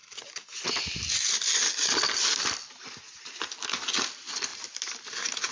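Plastic and paper toy packaging being torn open and crinkled by hand, in irregular crackles and rustles that are heaviest in the first half.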